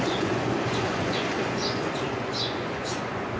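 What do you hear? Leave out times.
Rumble of a JR Tokaido Line train fading as it moves away from the level crossing.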